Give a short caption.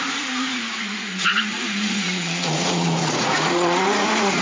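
Honda Civic Type R rally car's four-cylinder engine revving hard through a series of short passes, its pitch rising and falling with gear changes.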